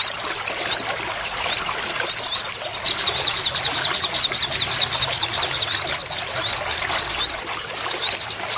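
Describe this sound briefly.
Steady rain and running water with a crowd of small birds chirping and trilling without pause in quick, high notes.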